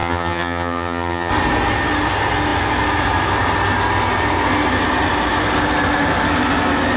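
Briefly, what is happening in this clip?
Motorhome slide-out motor running steadily with a whine and hum as it extends the front living-room slide room.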